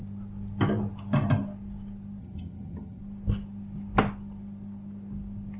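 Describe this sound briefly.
Steady low electrical hum under a few short knocks and clicks from a phone and tools being handled on a workbench.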